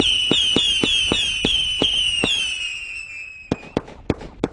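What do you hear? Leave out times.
A 225-shot 1.3G firework cake (Waynes World 'Flower Exhibition') firing in phases. It opens with a rapid run of bangs.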